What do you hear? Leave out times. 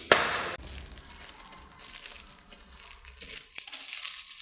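Thin plastic shrink-wrap being torn and peeled off a plastic food tub, crinkling and crackling.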